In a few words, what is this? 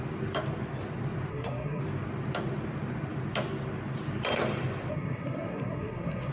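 spoon on pot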